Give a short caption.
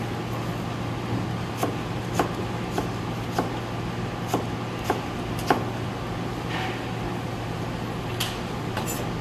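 Chef's knife cutting white radish into thin sticks on a plastic cutting board: sharp, irregular knocks of the blade on the board.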